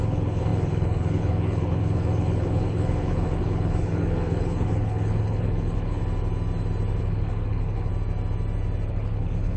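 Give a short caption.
Kubota tractor's diesel engine running steadily under load while its front-mounted snowblower clears snow, heard from inside the cab.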